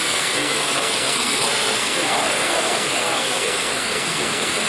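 Exhibition hall background: indistinct crowd chatter over a steady hiss, with no single sound standing out.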